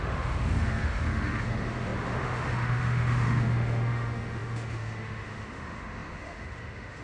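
A motor vehicle passing on the road: a steady low engine hum with a rush of noise grows louder about half a second in, holds for a few seconds, then fades away.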